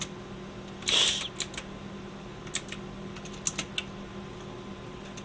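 Computer keyboard keys pressed singly, a dozen or so scattered clicks. A brief louder rush of noise about a second in, over a faint steady hum.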